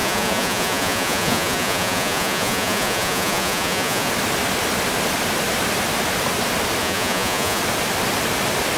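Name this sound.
hammer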